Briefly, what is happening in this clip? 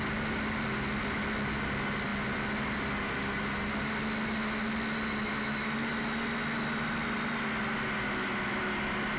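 Quadcopter's electric motors and propellers buzzing steadily, heard up close.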